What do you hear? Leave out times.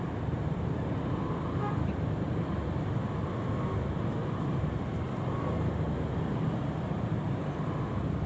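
Dense road traffic heard from a motorcycle moving slowly among other motorcycles and cars: a steady mix of engines and tyre noise with no single standout event.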